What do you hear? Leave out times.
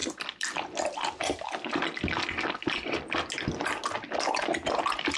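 Close-miked eating sounds of bubble tea: wet slurping through a straw and chewing of soft, chewy tapioca pearls, a dense run of squishy clicks and sucking noises with a couple of short pauses.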